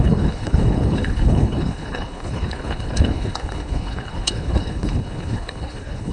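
Wind rumbling on the microphone of an enduro mountain bike descending a dirt trail at speed, with tyre noise over the ground and scattered sharp clicks and rattles from the bike.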